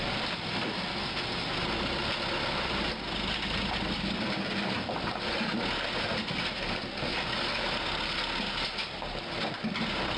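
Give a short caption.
Mitsubishi Colt dump truck's engine running with the bed raised to tip, while rocks slide and tumble out of the bed onto the pile in a clatter of knocks.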